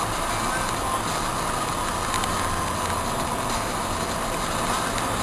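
Car driving at road speed heard from inside the cabin: a steady drone of engine and tyre noise.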